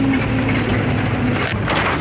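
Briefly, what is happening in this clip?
Vehicle cabin while driving.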